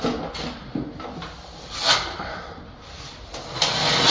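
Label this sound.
plastering trowel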